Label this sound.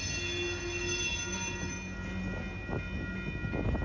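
freight train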